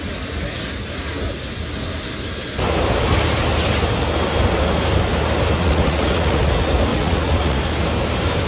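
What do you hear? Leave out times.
Steady running noise of fire engines and their pumps, shifting abruptly several times.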